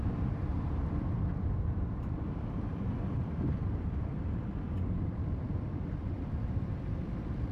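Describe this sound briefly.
Road noise of a car driving along an empty road, picked up outside the car: a steady low rumble.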